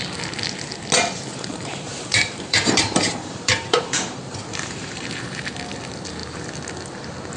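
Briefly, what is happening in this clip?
Hot water poured from a metal kettle into a glass teapot's steel infuser, a faint steady trickle.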